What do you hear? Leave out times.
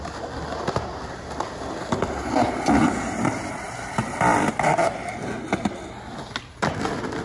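Skateboard wheels rolling over concrete and asphalt with a steady grinding rumble.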